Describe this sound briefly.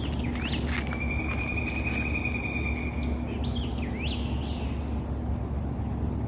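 Steady high-pitched chorus of insects, with many short bird chirps scattered over it.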